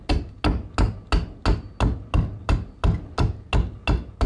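Curved hand adze chopping into a green black walnut branch on a chopping stump, levelling it off across the grain: a steady run of sharp blows, about three a second.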